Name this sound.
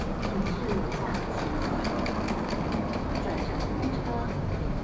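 train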